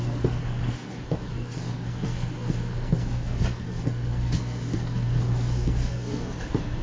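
Interior noise of a 500 series Shinkansen passenger car: a steady low hum and rumble, with small knocks and clicks scattered throughout.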